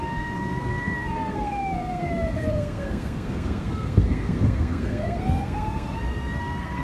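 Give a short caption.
A siren wailing slowly.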